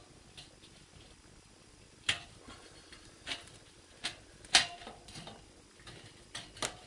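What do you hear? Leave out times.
Tin snips cutting into the flange of a thin sheet-steel drywall profile.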